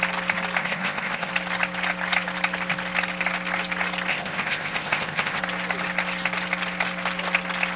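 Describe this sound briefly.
Audience applauding steadily: a dense, even patter of many hands clapping, over a low steady electrical hum.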